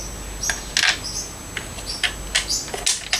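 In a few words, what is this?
cordless drill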